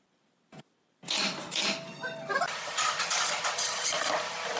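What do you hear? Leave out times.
Hand-held power tools working wood.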